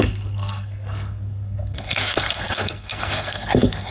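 A spoon stirs a wet oat-and-seed bread mixture quietly, with one click near the start. About halfway through, a run of sharp crackles begins: the baking paper lining the loaf tin crinkling as it is handled.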